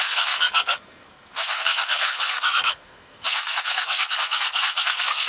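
A pet parrot making harsh, scratchy rasping sounds in three bursts of one to three seconds each, with short quiet gaps between.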